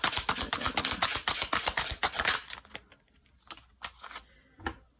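Tarot deck shuffled in the hands: a rapid run of card clicks, about eight to ten a second, that stops about two and a half seconds in. A few soft taps follow as cards are laid down on the cloth-covered table.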